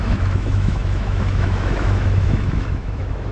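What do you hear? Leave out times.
Motorboat engine running steadily at low speed, with water washing along the hull and wind on the microphone.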